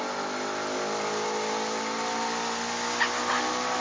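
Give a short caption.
Motorboat engine opening up to tow an inflatable ring.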